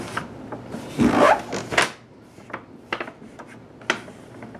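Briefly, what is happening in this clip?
Heavy vinyl contact paper crackling and crinkling as it is released from its backing and pressed onto a dishwasher door. Irregular sharp snaps are broken by a few longer rasping stretches of peeling.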